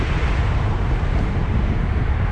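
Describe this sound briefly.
Wind buffeting the bike-mounted camera's microphone as a steady low rumble, with cars passing on the road alongside: tyre noise swells and fades several times.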